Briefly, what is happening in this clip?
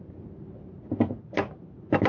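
Irregular light clicks and knocks of a soldering iron and a small circuit board against a wooden tabletop while a surface-mount chip's pins are soldered, with a few louder knocks.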